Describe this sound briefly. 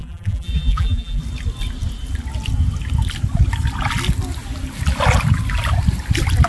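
Water splashing and dripping as a wet cast net is hauled up out of shallow pond water and gathered in by hand, with sloshing from wading legs.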